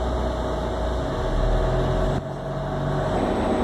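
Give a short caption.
Steady machine hum and noise from robotic TIG welding equipment.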